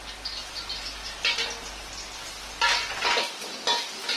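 Chopped ginger sizzling in a spoonful of hot oil in a wok, with a metal ladle clinking and scraping against the wok several times as it is stirred. A low rumble underneath cuts out about three-quarters of the way through.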